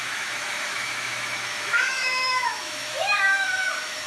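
Upright ball vacuum cleaner running with a steady hum. Two high, drawn-out cries break in, about two seconds in and again near the end, each under a second long.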